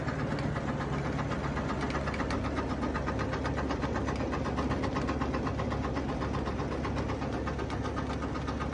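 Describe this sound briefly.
Tractor engine running steadily at idle, with a fast, even firing beat.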